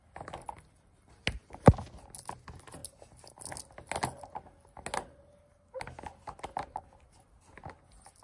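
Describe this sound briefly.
Kitten's paws and fur rubbing and tapping against the phone right at its microphone: scattered scratchy rustles and soft knocks.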